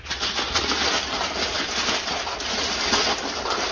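Plastic mailer bag crinkling and rustling as it is torn and pulled open by hand.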